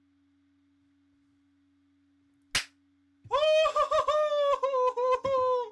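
A faint steady hum, then a single sharp snap about two and a half seconds in, followed by a man's loud, high-pitched, drawn-out vocal cry that wavers and breaks a few times.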